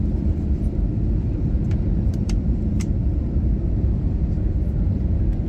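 Passenger jet cabin noise while the plane rolls fast along the runway: a steady, loud low rumble of engines and wheels with a faint hum, broken by a few sharp clicks.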